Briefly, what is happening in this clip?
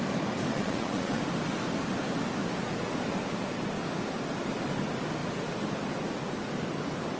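Athabasca River whitewater rushing through the narrow gorge at Athabasca Falls: a steady roar of churning water.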